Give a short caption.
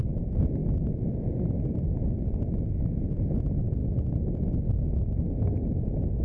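Wind buffeting the microphone of a helmet-mounted action camera on a moving road bike: a loud, steady low rumble.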